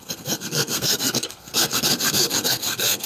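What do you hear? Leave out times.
Hand saw cutting through the protruding end of an oak dowel flush to trim it, in quick back-and-forth strokes.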